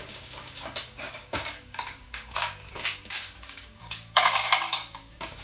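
Dice clicking and clattering as they are shaken and rolled, with a denser, louder rattle lasting about a second near the end.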